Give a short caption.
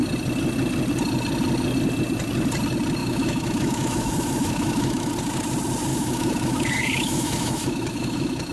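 Rat rod's engine idling steadily, heard close up in the engine bay.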